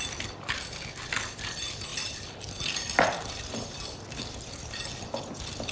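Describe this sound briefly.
Metal leg irons being unlocked and taken off prisoners' ankles: faint scattered clicks and clinks of shackles and chain.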